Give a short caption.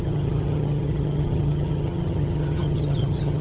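Steady, even drone of a boat's onboard machinery running, a constant low hum made of several fixed tones.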